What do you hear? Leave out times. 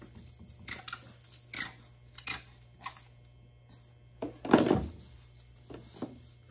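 Rubber-gloved hands working hair dye from a squeeze applicator bottle through wet hair in a salon shampoo bowl.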